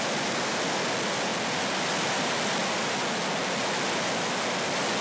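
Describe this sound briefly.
Roar of a broad waterfall pouring over stepped rock ledges into a river: a steady, unbroken rushing of falling water.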